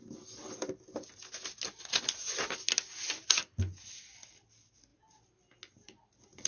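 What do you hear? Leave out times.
A square of origami paper rustling and crackling as it is folded in half, pressed flat into a crease against a tabletop and opened out again. The sound is irregular rustles and light taps in two spells with a short pause between, and one soft thump on the table.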